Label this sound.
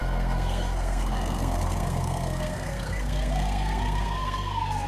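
siren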